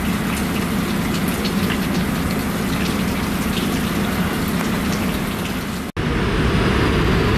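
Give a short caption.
Steady rain, with many small drops ticking on nearby surfaces over a low background rumble.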